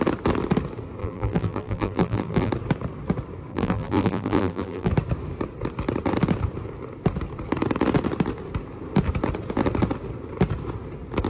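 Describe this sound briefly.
Fireworks display: aerial shells bursting in a dense, continuous barrage of bangs and crackles.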